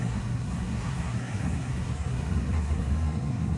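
Oil burner firing on a three-pass oil boiler: a steady low rumble of burner fan and flame, with the boiler running properly.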